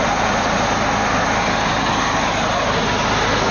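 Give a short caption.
Motorized corn sheller running at full speed while shelling corn.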